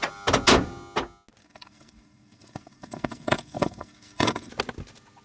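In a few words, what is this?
hammer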